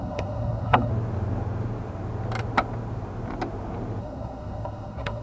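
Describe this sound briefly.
Scattered light clicks and taps of hands and tools working on a car's driveshaft and CV joint from underneath, over a steady low hum.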